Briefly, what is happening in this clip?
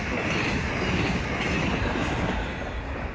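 Double-stack intermodal container train rolling past close by: a steady heavy rumble with wheels clacking over the rail joints again and again.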